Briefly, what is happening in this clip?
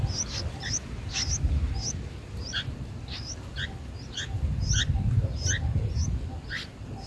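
Bulbul nestlings cheeping in the nest.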